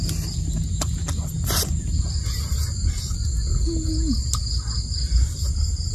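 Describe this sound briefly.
Insects chirring steadily at a high pitch, with a pulsing cricket-like trill above it, and a low rumble underneath. Scattered close-up clicks and crunches of chewing come through.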